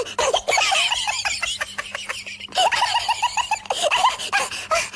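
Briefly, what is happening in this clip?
Several bouts of rapid, high-pitched laughter, quick runs of short ha-ha pulses separated by brief pauses.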